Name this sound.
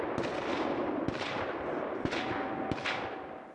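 gunshots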